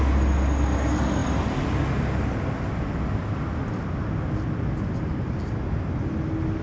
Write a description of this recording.
Lot of cars, busses. Tech Note : Ambeo Smart Headset binaural → iPhone, listen with headphones.